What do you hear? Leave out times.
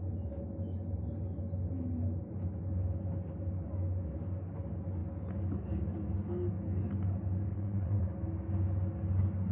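Steady low hum and rumble inside a Cologne Rhine cable car gondola as it travels along its cable, with a thin steady whine over it.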